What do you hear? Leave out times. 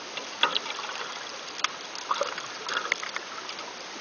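Water heard through an underwater camera's waterproof housing.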